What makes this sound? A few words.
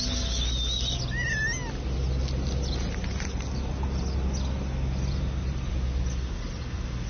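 cat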